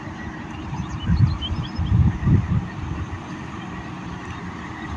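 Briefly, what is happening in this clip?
Steady low drone from a large bulk carrier's diesel machinery as the ship passes close by.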